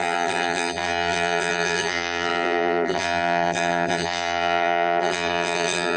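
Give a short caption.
Russian Orthodox church bells rung by one bell-ringer pulling the clapper ropes of stationary bells: a continuous, loud peal of many overlapping bells at different pitches, the small bells struck in quick rhythmic strokes over the longer ringing of the deeper bells. Heard up close, from inside the belfry.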